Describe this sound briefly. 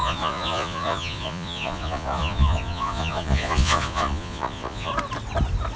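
Domestic chickens clucking and calling as they feed, with many short, thin, high calls throughout.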